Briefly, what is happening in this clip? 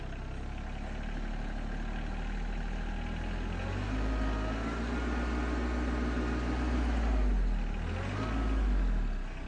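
Diesel engine of a TYM compact tractor running steadily under loader work as it carries and sets a log with its grapple.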